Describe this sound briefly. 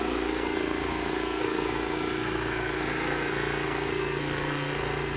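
Norwood LM30 bandsaw mill's engine running steadily under load as the band blade saws through an eastern red cedar cant, with a rushing hiss of sawdust.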